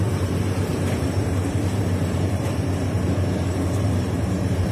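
Small single-cylinder 125cc dirt bike engine idling steadily.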